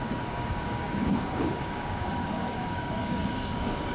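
JR East 209 series electric multiple unit running into the station as it arrives at the platform, a steady rumble of wheels on rail and traction noise. A steady high-pitched tone sounds behind it.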